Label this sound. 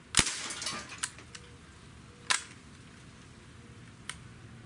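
BB rifle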